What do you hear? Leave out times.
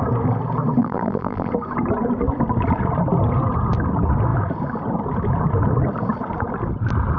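Underwater sound of scuba breathing through a regulator.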